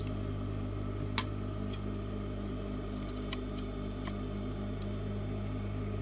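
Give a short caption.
Scissors trimming the ends of a zipper: a few sharp snips.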